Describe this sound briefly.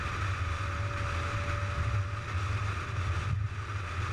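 McLaren 570GT cruising at steady highway speed: a constant low drone of engine and tyre-on-road noise with wind, holding even throughout.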